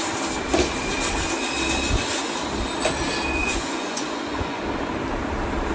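Hard plastic toys knocking and clacking a few separate times as a baby handles them, over a steady background noise.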